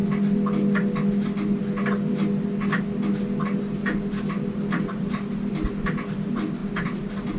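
Pendulum movement of a German bim-bam grandfather clock from about 1915 ticking about twice a second. A low ringing tone fades slowly underneath: the dying ring of its chime rods after striking.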